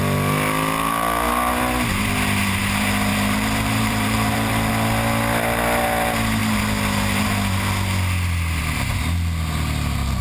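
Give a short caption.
KTM Super Duke's V-twin engine running hard on track, its pitch climbing under acceleration, breaking sharply at gear changes and winding down as the throttle is closed for corners, heard from the bike itself over the rush of wind.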